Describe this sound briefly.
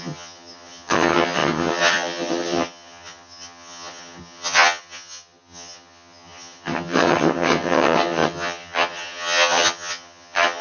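Hockey shots.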